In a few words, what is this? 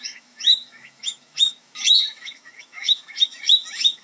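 guinea pig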